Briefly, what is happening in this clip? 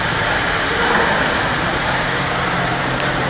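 Small hobby-built hovercraft's electric fan motors running with a steady whir.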